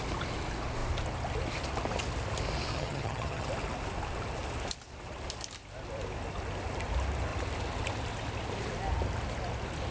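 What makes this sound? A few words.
river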